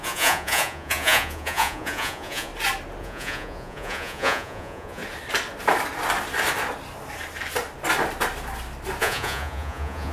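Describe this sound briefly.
Hand tools knocking and scraping on old brick and mortar: irregular taps and scrapes coming in uneven runs, some sharp knocks among them.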